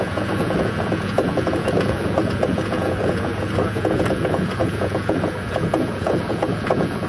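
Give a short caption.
Steam ploughing engine's cable winding drum and its gearing clattering steadily, a dense fast metallic rattling, as the steel ploughing cable runs on the drum.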